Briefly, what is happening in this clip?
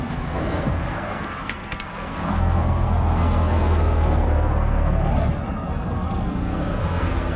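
Road traffic passing.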